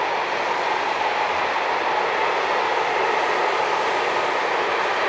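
Long intermodal freight train of container wagons rolling along the line, a steady rushing noise of wheels on rail.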